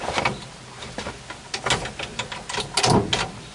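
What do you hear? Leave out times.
A series of knocks and clunks from handling inside the 1936 Ford pickup's cab.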